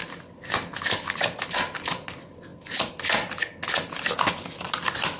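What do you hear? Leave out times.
A deck of tarot cards shuffled by hand: a quick, irregular patter of soft card slaps and flicks, with two short pauses.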